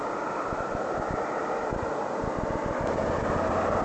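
Road traffic approaching: tyre and engine noise from a truck and a car, growing steadily louder, with wind rumbling on the microphone.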